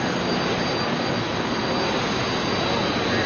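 Steady roar of industrial wood-finishing machinery running, with a few faint, steady high-pitched whines over it.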